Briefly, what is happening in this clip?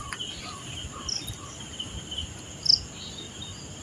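Night-time crickets chirring steadily at two high pitches.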